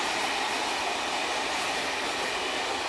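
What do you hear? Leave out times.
A passenger train of coaches rolling past behind an electric locomotive: a steady rumble of wheels on the rails.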